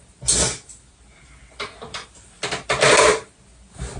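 Makeup tools being picked through and handled: a brief rustle, then a quick run of clicks and knocks, loudest about three seconds in, as a brush is chosen.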